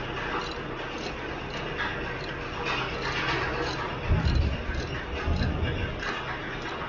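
Hand tools on engine-bay bolts: irregular metallic clicks and clinks of a wrench on bolts and brackets, with two louder dull knocks about halfway through.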